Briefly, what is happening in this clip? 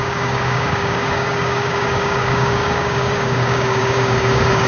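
Farm tractor diesel engines working a field, running steadily with a high whine over the engine note.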